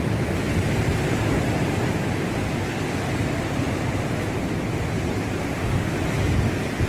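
Sea surf breaking and washing up a pebble beach, a steady rushing wash, with wind rumbling on the microphone, stronger near the end.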